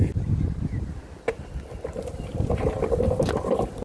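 Wind rumbling on the microphone, fading after the first second or so, followed by a few sharp clicks and a faint pitched sound in the second half.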